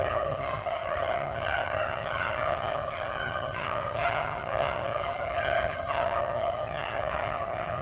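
A pack of beagles baying as they run a rabbit, several hound voices overlapping in a continuous chorus: the pack is on the rabbit's trail.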